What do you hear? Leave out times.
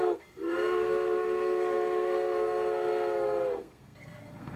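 Steam locomotive whistle blowing long blasts of several notes at once, each sagging in pitch as it cuts off, with the rumble of a running steam train in between.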